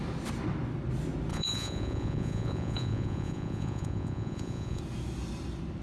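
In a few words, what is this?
weight plates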